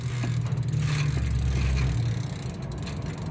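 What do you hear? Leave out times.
Aventon Aventure e-bike's drivetrain running with the rear wheel spinning: the chain rattles and clicks through the Shimano Acera derailleur and cassette over a steady low hum. This is the chain and rear-wheel trouble that the owner says keeps the new bike from being ridden.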